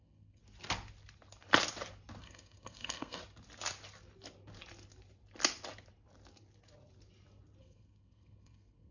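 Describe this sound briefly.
Hand-handled slime-making materials crinkling and crunching.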